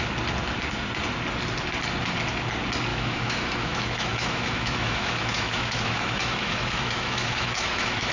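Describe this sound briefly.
Model train freight cars rolling past on layout track: a dense, continuous patter of tiny clicks as the small metal wheels run over the rail joints, over a light rolling hiss.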